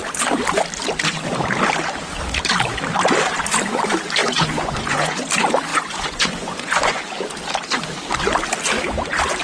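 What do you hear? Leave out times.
Kayak paddle strokes through calm water: blades dipping and pulling with repeated small splashes and drips.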